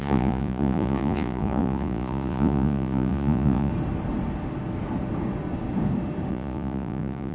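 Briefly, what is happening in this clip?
Düsseldorf Airport SkyTrain (H-Bahn) suspended monorail car running along its overhead guideway, heard from inside the car. Its running gear makes a steady rumble that rises and falls only slightly.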